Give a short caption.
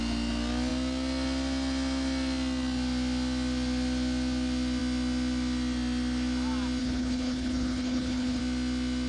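Honda motorcycle engine revved up and held at steady high revs, its exhaust blowing into a weather balloon stretched over the muffler outlet. The revs sag briefly and come back up.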